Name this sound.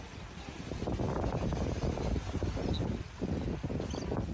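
wind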